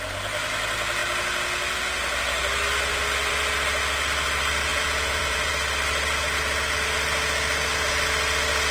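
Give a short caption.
SAME Laser 100 tractor's diesel engine working under load while pulling a disc plough, growing steadily louder as it approaches.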